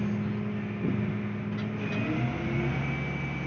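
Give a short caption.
Ship's deck crane machinery running steadily while the crane is worked. Its hum and whine step up and down in pitch several times.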